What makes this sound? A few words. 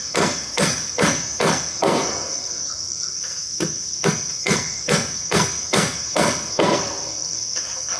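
hammer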